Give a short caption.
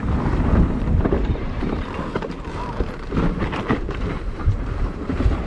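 Mountain bike riding a rough dirt-and-rock trail.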